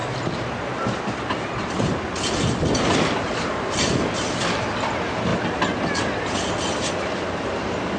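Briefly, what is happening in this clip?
Siemens-Duewag articulated Sheffield Supertram car passing close on curved track through pointwork.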